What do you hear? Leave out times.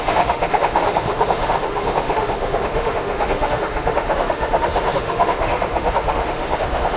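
Steam locomotive hauling a passenger train, its exhaust chuffing in a steady, rapid beat.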